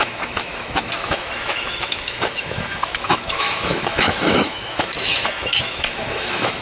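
A person slurping udon broth from a small bowl, a loud slurp about three and a half seconds in. Around it are scattered short clicks of eating sounds.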